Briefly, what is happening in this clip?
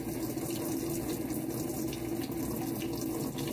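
Kitchen faucet spraying water over a pleated air filter held in the stream, the water splashing off it and draining into the sink. Steady running water that rises and falls a little in level.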